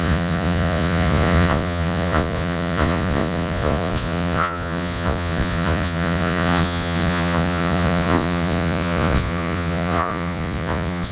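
Steam-hauled passenger train behind two GWR 4-4-0 locomotives, No. 3717 City of Truro and No. 9017 Earl of Berkeley, passing close by: steam hissing as the engines go, then the coaches' wheels knocking over the rail joints. There are two short squeals, about four and a half and nine and a half seconds in.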